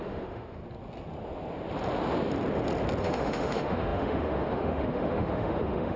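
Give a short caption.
Loud wind buffeting the camera's microphone during a tandem paraglider flight.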